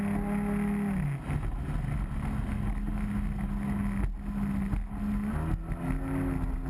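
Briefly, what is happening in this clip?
Racing boat's engine running hard at high revs, heard close from on board. Its pitch dips and rises several times as the throttle is eased and reopened.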